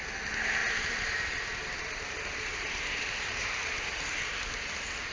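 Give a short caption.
N-scale model train running on Kato Unitrack, heard up close through a mini camera riding on it.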